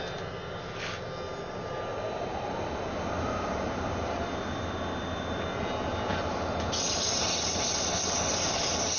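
A wood lathe's motor runs up to speed with a faint rising whine. About six and a half seconds in, 180-grit sandpaper pressed against the spinning wooden goblet starts a loud, steady hiss.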